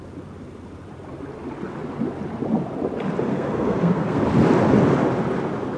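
Wind buffeting the microphone on a seashore, a rough rumble that swells to a strong gust about four and a half seconds in and then eases off.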